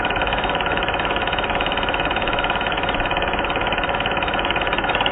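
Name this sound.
motor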